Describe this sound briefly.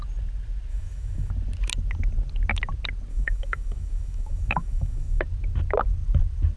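Creek water flowing around a submerged GoPro Hero 4 Black in its waterproof housing: a steady low rumble.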